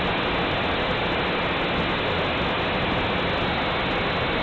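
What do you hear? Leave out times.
Nine Eagles Galaxy Visitor 3 quadcopter's motors and propellers running in flight, heard through the drone's onboard camera. It is a loud, steady rushing noise with faint whining tones that drift slightly in pitch.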